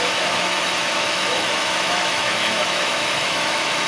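Steady whirring hiss of a large CNC planer mill running, with a few faint steady hum tones under it.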